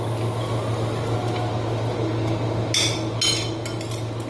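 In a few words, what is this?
cutlery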